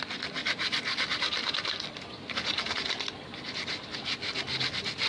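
Sandpaper rubbed rapidly back and forth over a small piece of coconut shell, a fast run of scratching strokes, a short pause a little under three and a half seconds in, then more strokes.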